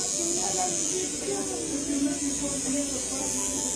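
Electric tattoo machine buzzing steadily with a high, hissy whine while it works on skin, with faint voices murmuring underneath.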